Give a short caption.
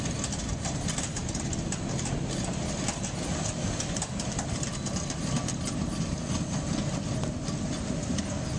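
1993 Zeno ZTLL 1600/1730 grinder running steadily with its chip conveyor, a constant loud machine noise with a scatter of small ticks from the ground wood chips.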